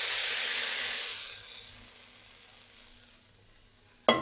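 Hot salmon and vegetable stir-fry sizzling as it is tipped from a stainless steel wok onto a plate. The sizzle dies away over about two seconds.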